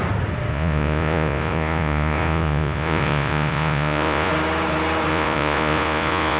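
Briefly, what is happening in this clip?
Honda Vario 150 scooter's single-cylinder engine running and being revved on the throttle.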